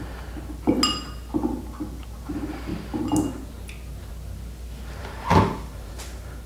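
A wet ball is lifted out of a bowl of water, with handling and splashing sounds and a couple of sharp knocks against the bowl that ring on briefly about a second in. There is one louder thud about five and a half seconds in.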